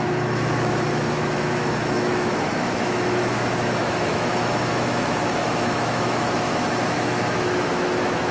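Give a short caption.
Caterpillar 3516 V16 diesel engine of a 2000 kW standby generator set running steadily at no load, a loud even drone with no change in speed.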